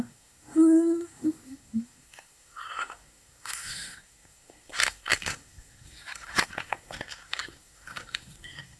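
A woman humming a few short low notes, one held about half a second in. Then a brief hiss just before three and a half seconds in, and a run of small, sharp clicks and crackles close to the microphone.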